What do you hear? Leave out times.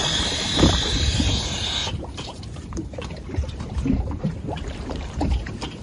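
Wind rumbling on the microphone.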